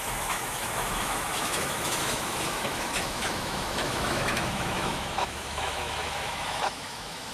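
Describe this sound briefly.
F40PH-3 diesel locomotive's engine running with a steady low rumble.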